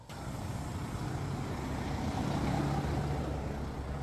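Diesel engine of a container tractor unit idling close by, a steady low hum that sets in abruptly just after the start.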